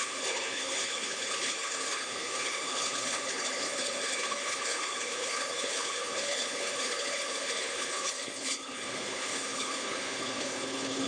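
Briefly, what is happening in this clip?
Band saw running and cutting through plywood along a curved line.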